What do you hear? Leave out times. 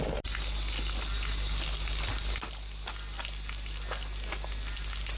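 A thin stream of water from a bamboo pipe falling and splashing steadily onto muddy ground and stones.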